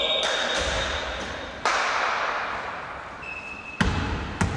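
A volleyball thudding in a large echoing gym hall: one hit about one and a half seconds in, then three quick bounces on the floor about half a second apart near the end, each ringing on in the hall. Short high squeaks come in between.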